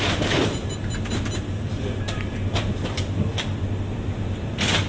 Neukölln, Berlin, Deutschland - bio company supermarket
ambience within the Bio Company eco supermarket
(Sennheiser Ambeo Headset, ifon SE)
Berlin, Germany, 25 February 2021